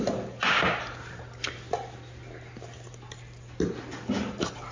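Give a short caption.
A handful of sharp, irregular knocks and clicks from a metal tobacco tin and its lid being handled and set down on a table.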